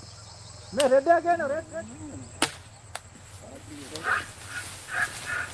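Men shouting and calling out in the scrub while driving a wild elephant, with two sharp cracks about half a second apart in the middle.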